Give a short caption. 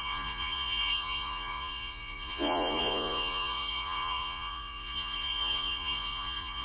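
Altar bells rung at the elevation of the consecrated host.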